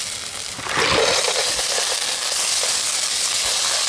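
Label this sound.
frying food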